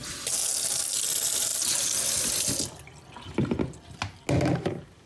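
Kitchen tap running into a sink for about two seconds, then stopping, followed by a few clinks of dishes and one louder knock.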